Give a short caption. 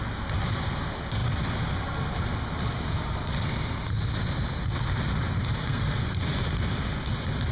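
Basketball bouncing on a hardwood gym floor during play, a string of thuds, with short high sneaker squeaks scattered through it.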